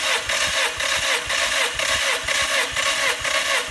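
Starter motor cranking a Skoda Rapid's 1.6 CFNA four-cylinder petrol engine with its plugs out for a compression test, an even chugging about three beats a second as the second cylinder pumps the gauge up toward 15 kg/cm².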